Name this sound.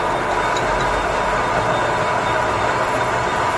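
lathe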